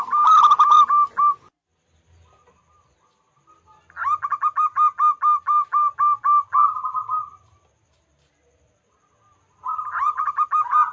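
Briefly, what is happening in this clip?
Zebra dove (perkutut) singing.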